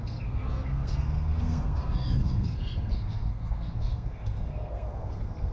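Many small birds chirping and calling in quick short notes, over a strong, uneven low rumble.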